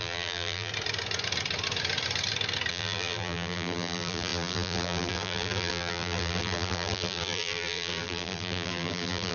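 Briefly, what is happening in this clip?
Big-block Ford 460 V8 with open headers running under load.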